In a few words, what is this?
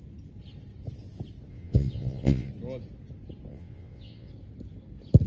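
football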